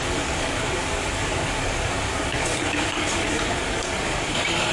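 Steady low rumbling background noise, with a few light clicks and taps between about two and four seconds in from a wooden rolling pin rolling out kachori dough on a laminated table.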